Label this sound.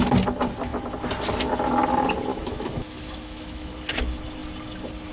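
fish handling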